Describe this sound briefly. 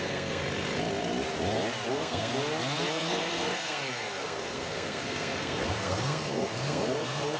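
Two-stroke chainsaw engine running, revved up and back down several times over a steady idle.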